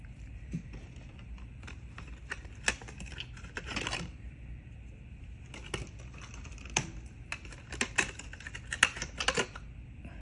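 Nail polish bottles being handled and set down on a table: a scatter of light clicks and taps, with a brief rustle about three and a half seconds in and a quicker run of taps near the end.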